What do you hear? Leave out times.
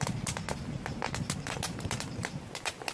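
Knife blade scraping and shaving green wood along a crossbow stock's flight rail, as many small clicks and scrapes.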